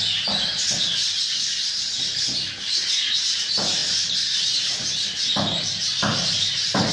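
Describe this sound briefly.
Many budgerigars chattering and warbling together in a dense, continuous mass of chirps.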